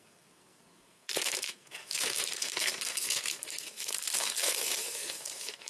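Thin plastic shopping bag crinkling loudly as a hand rummages in it and draws a magazine out, starting after about a second of quiet and running for about five seconds.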